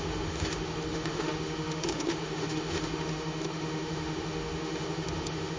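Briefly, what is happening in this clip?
Scattered small clicks, taps and rattles of hands handling small metal screws, a clear plastic cooling fan and a wooden case panel.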